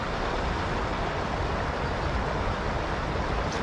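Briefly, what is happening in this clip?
Steady rushing of river water over rapids.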